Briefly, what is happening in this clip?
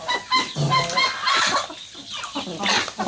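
Chickens clucking and calling in short, scattered notes as a flock of poultry feeds, with sharp clicks mixed in.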